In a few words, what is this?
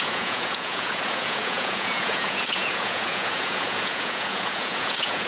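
camera shutter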